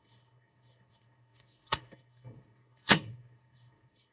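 Two sharp knocks a little over a second apart, with faint bird chirps in the background.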